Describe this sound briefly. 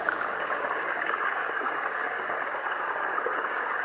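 A fast-flowing stream rushing over shallow rapids: a steady rush of water.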